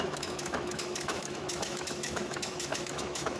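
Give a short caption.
Crimped wire mesh machine running, pressing waves into a steel rod between its crimping rollers. It gives a steady hum under a continuous rattle of sharp metal clicks.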